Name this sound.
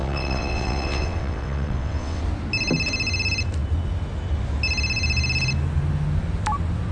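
phone ringtone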